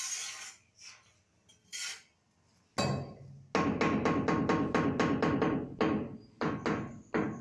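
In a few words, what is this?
hammer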